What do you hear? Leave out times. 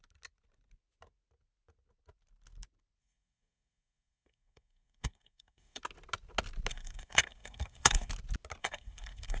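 Plastic LEGO bricks clicking as they are pressed onto a model, in scattered sharp clicks.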